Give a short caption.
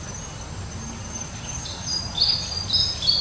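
A steady high-pitched insect drone over a low rumble.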